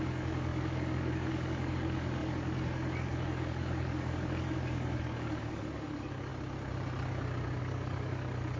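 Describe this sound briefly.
Mahindra 575 DI tractor's four-cylinder diesel engine running steadily under load.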